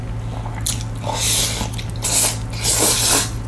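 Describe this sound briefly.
Close-miked eating of jjajangmyeon: noodles slurped in several short bursts.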